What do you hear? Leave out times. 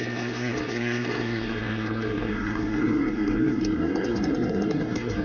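Two-stroke dirt bike engine running on the throttle, its revs rising and falling.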